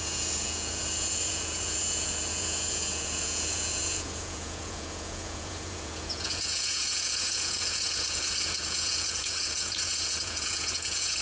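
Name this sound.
aircraft engine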